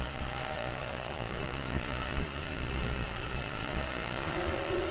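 Superwinch Talon electric winch running under load, a whine that slowly wavers in pitch, under heavy wind buffeting on the microphone.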